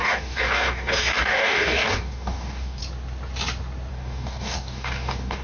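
Forks scraping and clinking on plates and a salad bowl, a busy clatter for the first two seconds, then a few light separate clicks.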